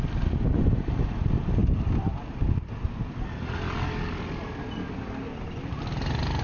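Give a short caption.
Motorcycle engine running on the move.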